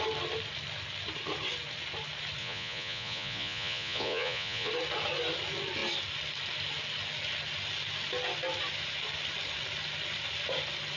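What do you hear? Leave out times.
Boiled chicken pieces and chicken feet sizzling as they fry in chili spice paste in a wok.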